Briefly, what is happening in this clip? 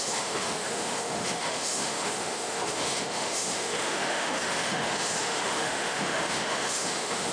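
Ramune bottling-line machinery running: a steady hiss with a constant rattle of clicks and clatter.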